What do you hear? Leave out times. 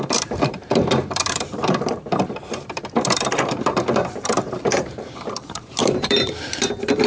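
Hand ratchet wrench clicking in irregular bursts of strokes as a mower-blade spindle bolt is tightened, with metal clacks as the loose, wrong-size socket slips on the bolt head.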